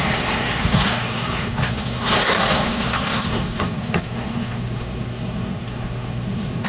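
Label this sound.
water tap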